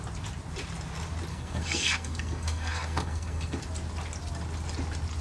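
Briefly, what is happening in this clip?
Water lapping and trickling around a kayak and dock pilings, with scattered small ticks and light splashes, as a hooked fish is reeled toward the boat.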